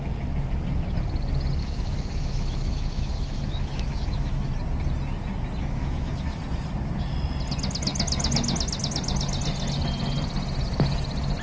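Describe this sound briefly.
Outdoor ambience.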